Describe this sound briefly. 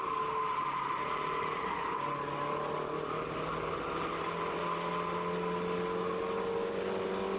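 Mazda MX-5 race car engine heard from inside the cockpit, pulling hard with the revs climbing slowly.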